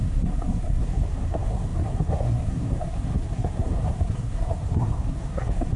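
Underwater sound picked up by a camera submerged in a pond: a steady low muffled rumble with many small faint clicks and ticks scattered through it.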